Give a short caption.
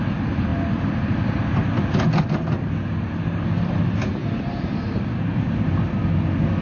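Hitachi Zaxis 350H excavator working, its diesel engine running steadily under load with a thin whine over the rumble.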